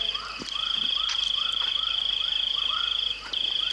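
Outdoor bush ambience: a steady, high, finely pulsing insect-like trill that breaks off briefly near the end, under short arched animal calls repeating about three times a second.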